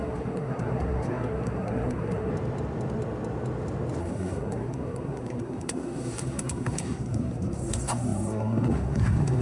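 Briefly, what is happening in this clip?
Car driving, heard from inside the cabin.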